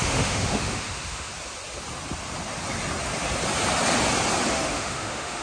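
Small ocean waves breaking and washing up a sandy beach, the wash swelling and ebbing, loudest again about four seconds in. Wind buffets the microphone with a low rumble, strongest at the start.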